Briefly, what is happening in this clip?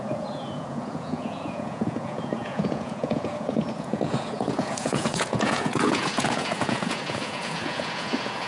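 Hoofbeats of a horse galloping loose on dry dirt.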